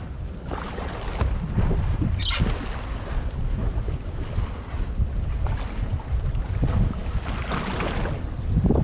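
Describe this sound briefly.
Wind buffeting the microphone on an open boat deck at sea, over the rush of waves against the hull.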